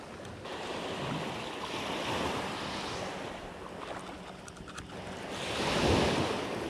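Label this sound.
ocean waves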